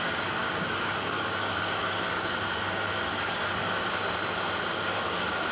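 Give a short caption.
Okuma MC-40VA vertical machining centre's spindle running steadily at around 4,500 RPM with a steady whine.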